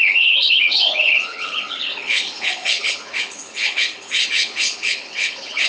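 Bird calls played through a television speaker: a quick run of high chirps, then a harsh chattering call repeated about three to four times a second.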